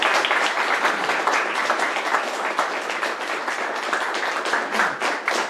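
Audience applauding, a dense patter of clapping that begins to die away near the end.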